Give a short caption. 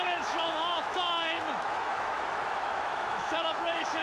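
Large football stadium crowd cheering and singing after a goal, with bursts of high warbling whistles sounding on and off throughout.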